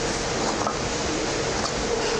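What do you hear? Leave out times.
Steady rushing noise in a car repair bay, even throughout, with a few faint clicks.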